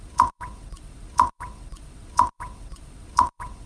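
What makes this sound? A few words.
water drop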